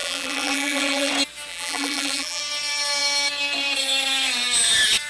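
Handheld rotary tool with a cut-off disc running at high speed, cutting away red plastic on a riding mower's front bumper. It makes a steady high whine that drops out briefly about one and a half seconds in. Near the end the pitch sags under load and the whine cuts out for a moment before starting again.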